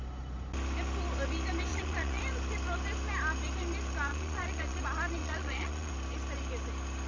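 Tata Ace Gold BS6's 700cc two-cylinder diesel engine running steadily at a raised idle during a forced diesel particulate filter regeneration. The steady engine note sets in just under a second in and stops just before the end.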